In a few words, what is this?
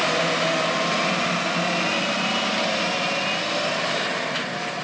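sprayer engine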